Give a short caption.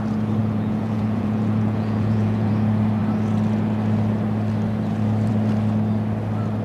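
Transport ship Shimokita's diesel engines running, a steady low drone with an even hum that does not change.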